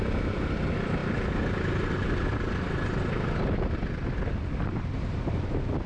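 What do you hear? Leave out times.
Vespa scooter running steadily on a ride through city traffic.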